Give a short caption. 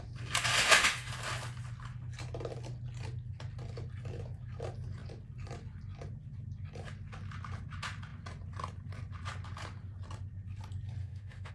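Raccoons chewing and crunching dry food from dishes: many small irregular crunches over a steady low hum.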